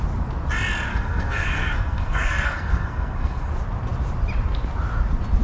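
A crow cawing three times in quick succession, starting about a second in, over a steady low rumble.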